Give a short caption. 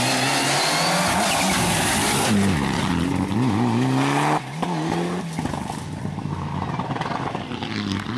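Rally cars passing one after another at racing speed, their engines revving hard with the pitch climbing and falling through gear changes several times over.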